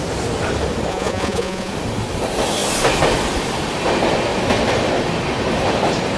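Chennai Express passenger train running on the track: a steady rumble with wheels clacking over rail joints, a cluster of clacks about two and a half to three and a half seconds in and more near the end.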